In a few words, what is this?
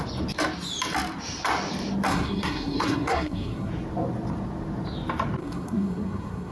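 clicks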